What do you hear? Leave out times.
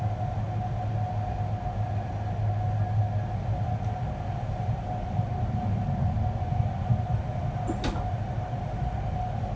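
Inside a passenger coach of an express train running at speed: steady rumble of wheels on rail with a constant mid-pitched hum.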